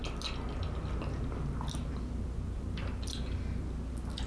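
A person chewing a mouthful of pull-apart cheese bread, with a few soft, irregular mouth clicks.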